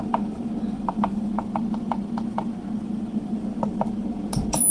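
Button presses on a Resonant Light Progen3 frequency generator keypad: a dozen or so short ticks in small runs, over a low steady hum. Near the end there is a knock, then a steady high-pitched whine starts as the PERL M+ plasma tube machine switches on.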